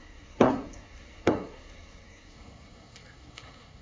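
Two sharp knocks close to the microphone, a little under a second apart, each dying away quickly, then only a few faint small clicks.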